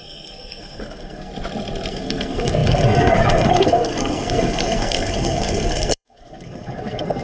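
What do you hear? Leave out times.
Scuba regulator breathing heard underwater through the camera.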